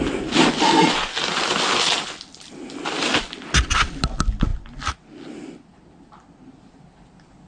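Old newspapers and debris on a floor rustling and crunching, with several sharp crackles and snaps about three and a half seconds in. The sound then cuts out to silence for the last couple of seconds.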